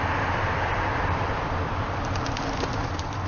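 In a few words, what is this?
wind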